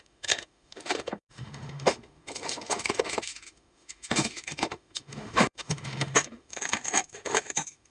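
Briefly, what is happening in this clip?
Metal keychain clasps and split rings jangling and clinking, with small plastic items clicking as they are handled and laid out. The clinks come in irregular clusters.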